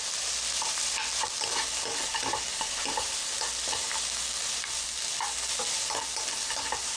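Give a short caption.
Sliced onion, carrot and green onion sizzling in oil in a nonstick wok. Two wooden spatulas stir and toss them, with a steady hiss and frequent irregular scrapes and taps of wood on the pan.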